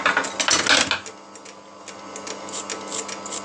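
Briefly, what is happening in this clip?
Metal lathe running with a steady hum and a regular light ticking from its drive, during M3 thread tapping.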